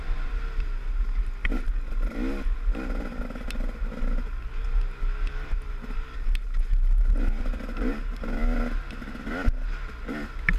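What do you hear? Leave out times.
Off-road motorcycle engine revving up and down as the bike rides a wooded trail, with rattles and a few sharp knocks from the bike over rough ground.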